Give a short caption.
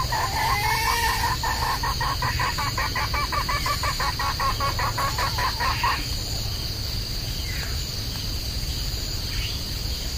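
Red junglefowl calling: two long runs of rapid, pulsed clucking calls, each opening with a rising note.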